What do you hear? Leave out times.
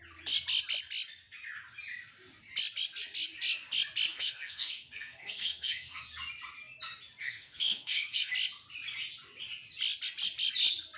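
Plain prinia calling.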